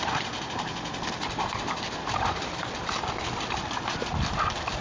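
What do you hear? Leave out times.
A Doberman snapping its jaws at a lawn sprinkler's water spray: a string of irregular clicks and snaps over the steady hiss of the spray.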